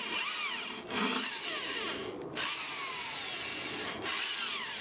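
Corded Makita 6510LVR variable-speed drill reaming out holes in a lawn mower engine's flywheel, the bit lubricated with cutting oil. The motor whine rises and falls in pitch with the trigger, and the drill stops briefly three times.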